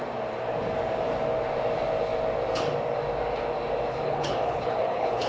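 Steady machine hum with a few steady tones in it, broken by about four short clicks.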